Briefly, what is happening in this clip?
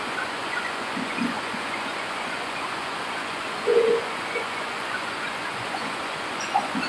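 Steady hiss of an indoor badminton hall's ambience.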